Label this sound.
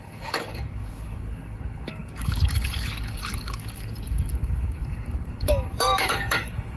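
pouring water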